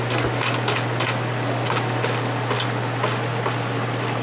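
Fingers dabbing and smearing wet paint on a journal page: faint, irregular light ticks, a few a second, over a steady low hum.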